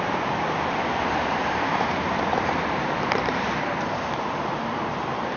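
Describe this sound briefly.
Steady city street noise: an even hiss of traffic.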